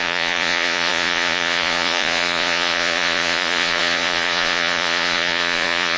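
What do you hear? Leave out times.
Band sawmill running steadily with a constant machine hum and whine.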